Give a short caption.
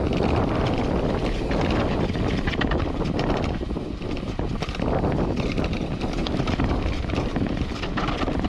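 Wind rushing over an action camera's microphone while a front-suspension mountain bike rolls fast downhill, its tyres rumbling and crackling over loose dirt and stones.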